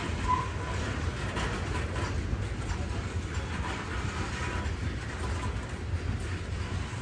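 A train of loaded coal hopper cars rolling past: a steady low rumble of steel wheels on the rails, with occasional clacks.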